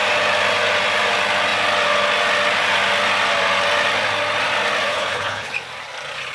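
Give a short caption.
Kubota L4708 tractor's 47-horsepower diesel engine running steadily under load while it pulls a disc harrow through the soil.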